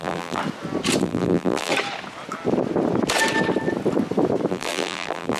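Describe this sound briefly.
Six loud gunshots at an irregular pace from a competition shooter's long gun.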